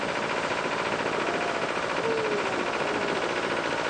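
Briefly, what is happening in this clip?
Motorboat under way at speed, its engine running steadily beneath a dense, rapid rattling of wind and spray on the microphone.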